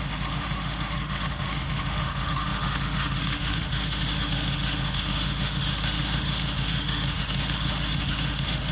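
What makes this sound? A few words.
car engine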